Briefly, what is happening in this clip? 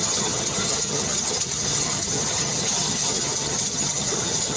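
Shielded metal arc (stick) welding overhead on a steel girder in the 4G position. The electrode's arc crackles and sizzles steadily.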